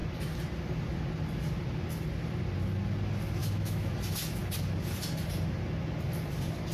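Steady low mechanical hum, with scattered short, high scratchy ticks and rustles, thickest in the middle.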